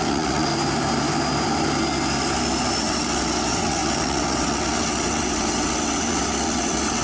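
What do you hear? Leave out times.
Hydraulic excavator diesel engines running under working load, with a steady high whine that drifts slowly in pitch.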